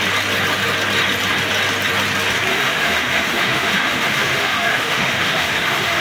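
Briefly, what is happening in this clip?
Bobbin braiding machine running at speed, its rotating bobbin carriers and gears making a steady, dense mechanical clatter as it braids silk cord.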